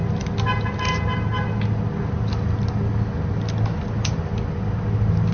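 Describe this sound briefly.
Silicone grip tape being stretched and wound by hand around a hockey stick handle: scattered light crackles and clicks over a steady low hum.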